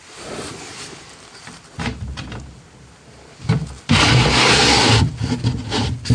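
A hidden bed-base storage drawer on a Blum Tip-On push-to-open runner system being pushed to release, clicking just before the middle, then sliding out on its runners with a loud rubbing noise. A sharp knock comes near the end.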